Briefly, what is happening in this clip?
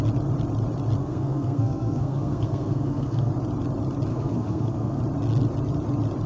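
Steady low road and engine rumble heard inside the cabin of a Kia Forte driving along a highway at road speed.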